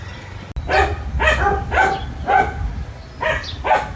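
A dog barking, a string of short barks about two a second, starting about a second in.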